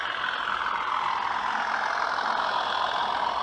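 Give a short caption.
Sound decoder in an OO gauge model diesel locomotive playing a British diesel engine working under load through its small speaker, mixed with the rumble of model wagon wheels on the track.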